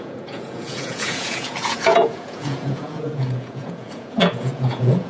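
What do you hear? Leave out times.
Paper tissue rubbing and wiping against the metal measuring bob of a Lorrca analyser.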